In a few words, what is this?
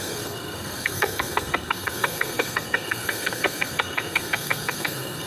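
water tapping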